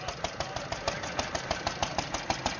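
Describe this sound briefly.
Antique stationary gas engines running belt-driven machinery.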